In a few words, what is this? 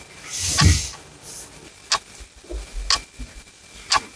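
clock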